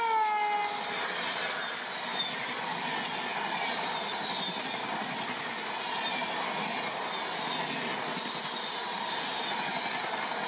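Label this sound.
train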